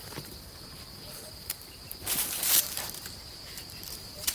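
Steady high-pitched drone of insects, with a few short rustles and scrapes and a longer rustle about two and a half seconds in.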